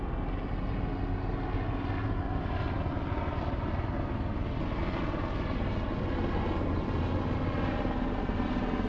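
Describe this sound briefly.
An aircraft passing overhead.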